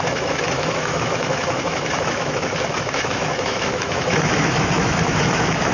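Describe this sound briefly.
A 7.25-inch gauge miniature railway train running along the track, heard from on board: steady running noise of the wheels on the rails, with a faint steady tone.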